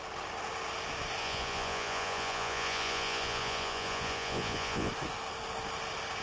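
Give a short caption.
Combine harvester running steadily as it harvests dry sunflowers, its engine and threshing gear giving a constant hum.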